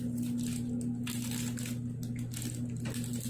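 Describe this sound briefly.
Crinkling of a foil-lined chocolate bar wrapper being peeled and folded back by hand, in irregular bunches of crackles, over a steady low hum.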